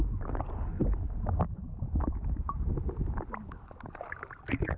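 Wind rumbling on the microphone aboard a fishing boat, broken by many short knocks and rattles, thickest near the end.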